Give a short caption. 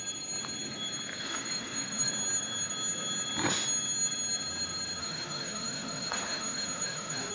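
Railway level-crossing warning bell ringing continuously as a steady electric ring.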